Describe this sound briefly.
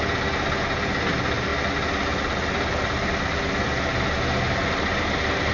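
Steady, unchanging mechanical drone like an idling engine.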